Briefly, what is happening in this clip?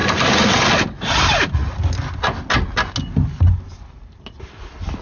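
Socket wrench on an extension undoing a lower suspension arm mounting bolt.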